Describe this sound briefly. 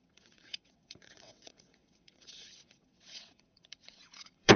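Metal parts of a Vaperz Cloud Valkyrie XL rebuildable atomizer being twisted apart and handled.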